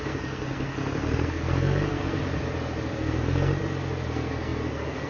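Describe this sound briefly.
Small wooden boat's engine running.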